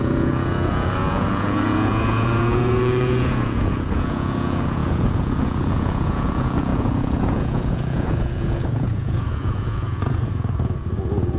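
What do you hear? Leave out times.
Off-road motorcycle engine running at low speed, its pitch rising and falling again and again as the throttle is opened and closed.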